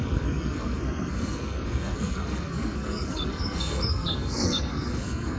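Small birds chirping in short high notes, one call standing out about four and a half seconds in, over a steady low rumble.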